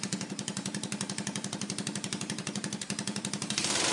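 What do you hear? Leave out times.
Motovox mini bike's single-cylinder engine, fed by a 32 mm Mikuni carburetor and exhausting through an open straight pipe, running on the bench.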